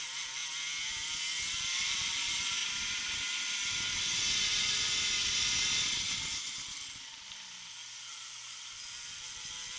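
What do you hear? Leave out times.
Racing kart engine at speed, its pitch climbing repeatedly as it accelerates and dropping as it slows, with wind rushing over the microphone.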